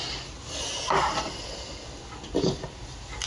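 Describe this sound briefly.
Handling noise from small glitter vials around a metal muffin tin: scattered light clicks and knocks.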